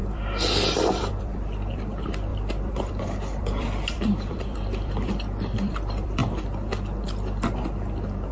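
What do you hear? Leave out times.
A man chewing forkfuls of instant cup noodles.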